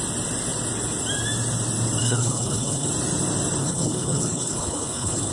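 Steady garden background of low hum and hiss, with a high steady whine above it and a few short, high chirps, the sharpest one near the end.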